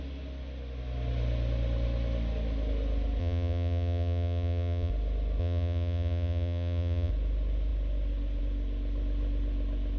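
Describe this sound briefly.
Exhaust note of a 2012 Jeep Wrangler JK's 3.6-litre V6 through a Thrush welded muffler, with the catalytic converters still in place, heard at the tailpipe.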